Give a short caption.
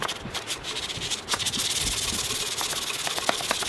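Sponge scrubbing fibreglass gelcoat with a bicarbonate of soda paste.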